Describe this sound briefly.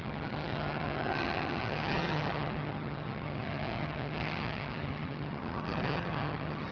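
Indoor ice hockey rink ambience picked up from behind the goal: a steady rushing hiss of skates and arena noise, broken a few times by short knocks and scrapes of sticks, puck and boards.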